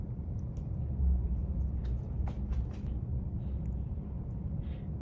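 A few faint, light clicks of small metal parts being handled as the little blade screws of a Babyliss Skeleton FX trimmer are put back in, over a low steady hum.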